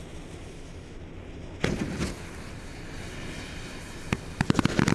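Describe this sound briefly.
A lit fuse hissing and sputtering.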